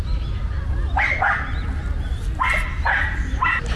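A dog barking: five short barks, two about a second in, two near the three-second mark and one more shortly after.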